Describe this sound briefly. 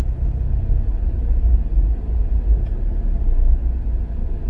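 Steady low rumble of a car's engine and road noise heard inside the cabin while creeping along in slow traffic.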